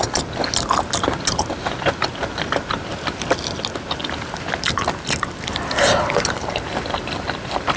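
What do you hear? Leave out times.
Close-miked chewing and wet, smacking mouth sounds of raw beef in chili sauce.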